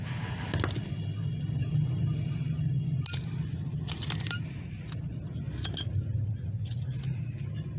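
Rusty metal tools and parts clinking against each other and the ground as they are picked through by hand: a handful of short sharp clinks spread over several seconds, over a steady low hum.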